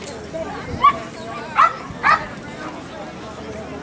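A dog barking three times in quick succession, short sharp barks about a second in and near the middle, over a background of crowd chatter.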